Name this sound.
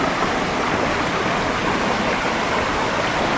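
fountain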